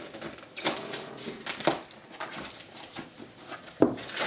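Cardboard shipping box being opened by hand: packing tape slit and pulled, and the flaps scraped and rustled open, with a sharp knock on the table about four seconds in.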